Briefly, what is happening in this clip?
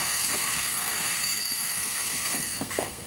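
NJ Transit Multilevel bilevel coaches rolling past close by: a steady rumble under hiss and high-pitched wheel squeal.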